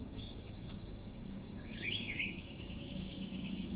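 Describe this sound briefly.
Steady, high-pitched insect drone with a fast pulse, the loudest sound throughout. A bird gives short, scattered calls and chirps at several moments over it.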